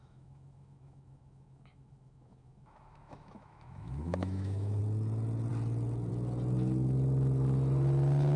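Ford Explorer Sport Trac's 4.0-litre V6 with full bolt-on modifications, running low and steady, then accelerating hard from about three and a half seconds in, its note getting louder and climbing steadily in pitch.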